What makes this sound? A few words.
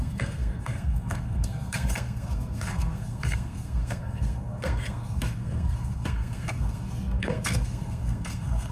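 whisk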